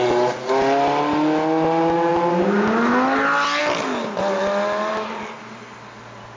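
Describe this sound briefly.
Supercar engines, a Ferrari F430 Spider's and a Lamborghini Gallardo's, pulling away from a stop.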